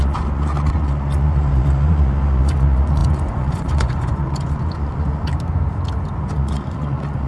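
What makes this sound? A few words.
car engine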